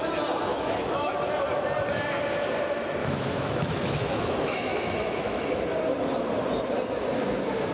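Futsal play in a reverberant sports hall: players' voices calling out over a steady din, with a couple of sharp knocks of the ball being kicked about three and a half seconds in.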